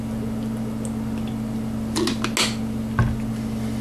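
Drinking bottle being handled: a few small clicks about two and a half seconds in, the sharpest a single snap-like click, then a dull thump a little after three seconds as the bottle is set down on a desk. A steady low hum runs underneath.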